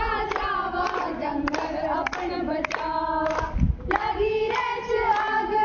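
A group of young women singing together in unison without instruments, clapping their hands in a steady beat of roughly one clap every half second or so.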